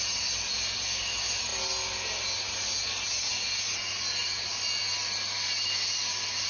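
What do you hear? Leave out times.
TIG (argon) welding arc burning steadily on a steel pipe: a constant hiss with a low electrical hum underneath.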